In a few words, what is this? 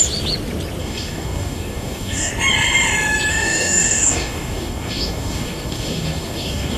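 rooster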